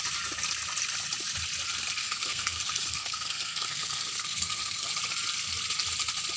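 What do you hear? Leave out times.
Steady gush of pumped water pouring into a shallow tarpaulin-lined tank and splashing across the surface.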